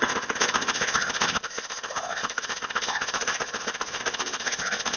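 A dog panting hard and fast in a rapid, raspy rhythm that sounds like a helicopter's rotor chop. It breaks off for a moment about one and a half seconds in, then carries on.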